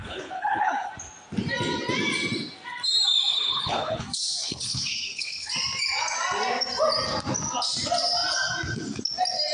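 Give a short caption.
A basketball bouncing again and again on a concrete court during a game, with players' voices calling out over it.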